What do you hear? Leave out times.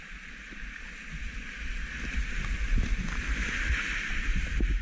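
Whitewater rapid rushing around a kayak.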